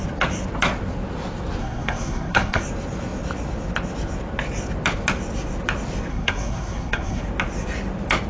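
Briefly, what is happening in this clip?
Chalk writing on a chalkboard.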